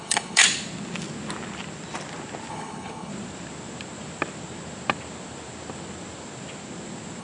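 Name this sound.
pistol shot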